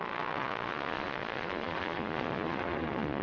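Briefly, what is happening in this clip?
Blue Angels F/A-18 jets flying over in a close formation.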